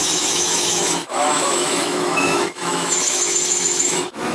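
Metal lathe turning a meat grinder housing while the cutting tool scrapes at its threaded neck. The sound breaks off briefly three times where short clips are joined.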